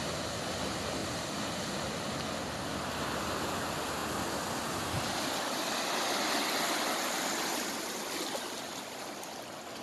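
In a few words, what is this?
floodwater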